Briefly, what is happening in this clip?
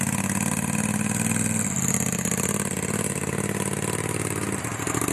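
Race side-by-side UTV's engine running as it is driven up aluminium ramps onto a flatbed trailer.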